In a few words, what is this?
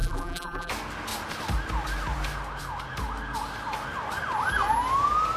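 siren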